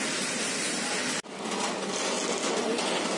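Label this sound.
room noise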